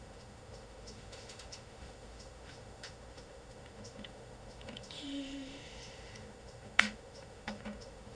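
Light, scattered clicks and taps of small plastic toys being handled and set down on a wooden tabletop, with one sharper click about seven seconds in. A brief faint tone comes just before it, over a steady low hum.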